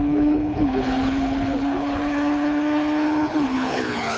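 Opel Astra hill-climb race car's engine at high revs, its pitch dropping abruptly twice as it shifts up. Near the end it passes close by, the engine note falling in pitch.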